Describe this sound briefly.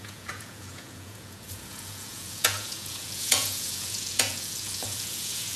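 Butter melting and sizzling in a hot steel wok with toasted pork bits.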